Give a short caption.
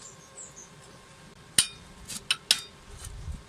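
Steel parts of a homemade coconut grater being handled and fitted onto its welded frame: scattered clinks and knocks of metal on metal.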